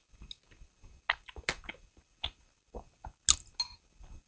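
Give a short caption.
Close-miked wet chewing of pork-filled soup dumplings, with many irregular sharp mouth clicks and smacks.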